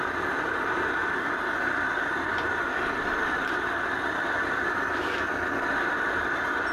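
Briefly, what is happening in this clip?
Gas blowtorch burning with a steady rushing hiss, its flame playing on a thick steel plate and rail section to preheat them for welding.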